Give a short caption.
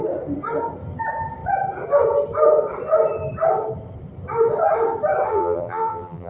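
Dog barking over and over in quick runs.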